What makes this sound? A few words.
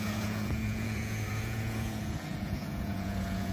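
tractor engine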